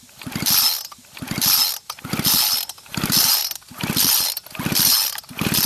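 Recoil pull-starter of a two-stroke string trimmer being pulled about seven times, a little under a second apart, each pull spinning the engine over briefly. The engine does not fire, because its spark plug is out and grounded against a screwdriver for a spark test.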